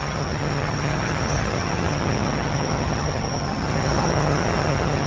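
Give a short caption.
Night outdoor ambience at a fireworks viewing site with no bursts.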